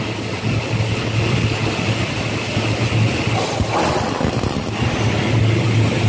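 MIG welder tack-welding twisted square bars onto the flat bars of a steel grating, in short arc bursts at the start and about three and a half seconds in, over a steady low hum. The sound drops out for a moment near the end.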